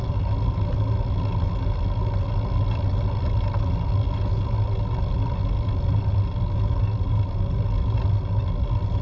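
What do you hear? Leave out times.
Steady low rumble of wind and road noise on a GoPro Hero4 Silver mounted on a road bike climbing.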